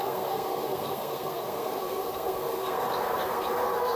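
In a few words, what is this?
hound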